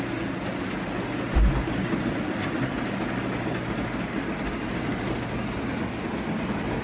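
Model train running on the layout's track: a steady rumble of wheels with a low steady hum. There is a single low thud about one and a half seconds in.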